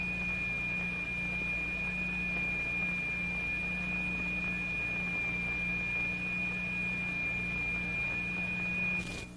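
A steady, high-pitched pure sine tone, the excitation frequency driving the vibrating medium, held at one pitch over a low hum. It cuts out briefly near the end.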